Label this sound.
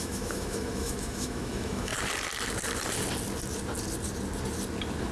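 model tree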